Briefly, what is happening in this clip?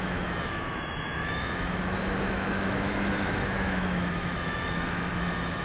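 Electric motor and propeller of a Durafly Tundra RC plane, heard from a camera on the plane: a steady hum with a high whine over loud wind rush on the microphone. The pitch holds mostly level.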